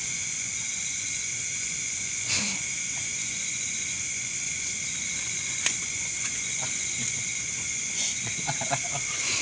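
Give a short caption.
A steady night-time insect chorus, trilling in several high pitches without a break.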